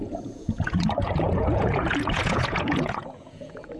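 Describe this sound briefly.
Scuba diver breathing through a regulator underwater: a faint hiss on each inhale.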